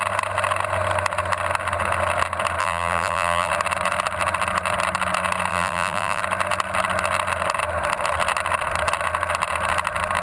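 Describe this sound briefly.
Motorcycle engine running steadily at moderate road speed through a series of curves, its pitch shifting a little with the throttle, under a steady rush of wind noise.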